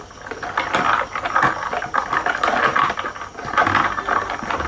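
Ice cubes clinking and rattling in stemmed glasses as iced drinks are stirred with straws: a quick, irregular run of small clicks.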